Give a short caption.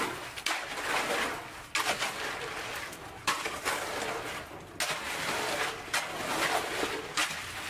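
Concrete being mixed by hand on the ground: tools scraping and rasping through the sand, cement and gravel mix in a quick, uneven rhythm of strokes.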